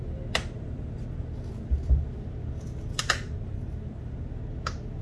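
Sharp plastic clicks as a rugged protective case is pressed and snapped onto the edges of a Samsung Galaxy Tab S7 Plus: one click about half a second in, a quick pair around three seconds, and another near the end, with a duller thump around two seconds, over a steady low hum.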